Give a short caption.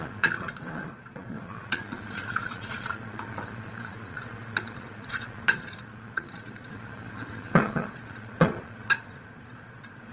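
Metal spoon stirring a thin liquid mixture in a large bowl, with frequent irregular clinks and taps of the spoon against the bowl. A steady hum runs underneath.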